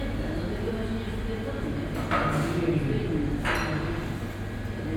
Poznan, Ratajskiego Square, Pod Arkadami diner - short visit in a diner
(binaural recording, plz use headphones) A short stop in a diner called Pod Arkadami (Under the Arcades). The bar has been located there as long as I can remember but couldn't find any precise information on the web on this topic. It serves cheep, simple food and is visited by a rather unique clientele. A homeless man snorting right into his soup is not an unfamiliar sight there. It wasn't busy the day I recorded, just a few elders having their lunch. Hum of the refrigerated display case floods the room, all the cutlery rattle gets reverberated of the empty walls and concrete flooring. There are so many reflections in this room that it is impossible to talk quietly/privately. (sony d50 + luhd pm01 bins)
Poznań, Poland, 5 April 2018